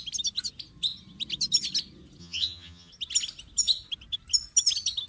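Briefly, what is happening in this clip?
European goldfinch singing: long runs of rapid, high twittering phrases, broken by a couple of brief pauses.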